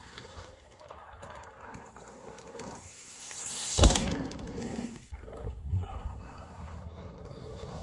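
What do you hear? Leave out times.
Mountain bike tyres rolling on a dirt trail, growing louder as the rider approaches.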